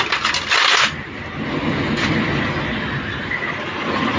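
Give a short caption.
Metal motorcycle engine parts clinking and knocking as the split crankcase and its transmission gears are handled: a few sharp metallic clinks.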